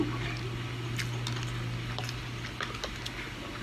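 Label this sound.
eating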